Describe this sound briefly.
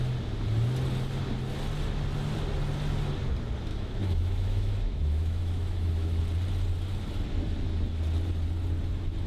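Kaiser Jeep M715's original Tornado 230 straight-six engine pulling the truck at low speed.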